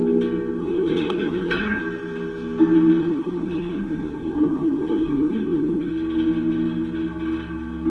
Maintenon, France - Barrier
Playing with a new metallic barrier surrounding the college school. I noticed these huge steel bars would be perfect to constitude a gigantic semantron. So I tried different parts. Recorded with a contact microphone sticked to the bars.